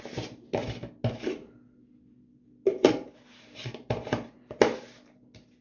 Sound effects > Objects / House appliances
PLASHndl-Samsung Galaxy Smartphone, MCU Jar, Twist Lid, Open, Close Nicholas Judy TDC
A jar twisting lid open and close.
jar, open, close, twist, Phone-recording, lid, foley